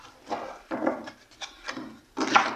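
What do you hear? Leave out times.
Oracle cards being handled on a wooden tabletop: a string of short rustles, slides and taps.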